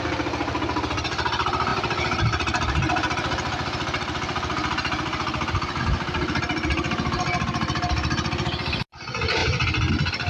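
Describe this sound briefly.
Power tiller's single-cylinder diesel engine running steadily under load with a rapid knocking chug, its rotary blades churning a flooded paddy field into mud for rice transplanting.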